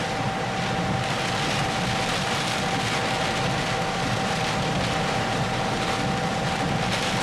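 Hurricane wind and driving rain, from inside a vehicle, a steady rush that surges several times, with a low rumble and a faint steady hum underneath.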